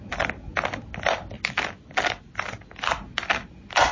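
Plastic layers of a 3x3 Rubik's cube being turned in quick repeated moves, clicking and rasping about three times a second, with one sharper clack near the end.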